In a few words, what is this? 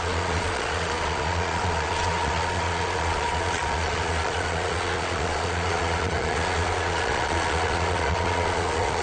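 freight train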